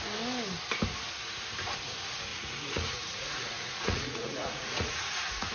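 Food frying in a pot on the stove, a steady sizzle, with a spatula stirring and a few knocks of the utensil against the pot.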